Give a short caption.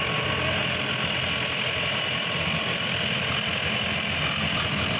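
Mahindra 595 DI Turbo tractor's diesel engine running steadily while pulling a loaded soil trailer at low speed.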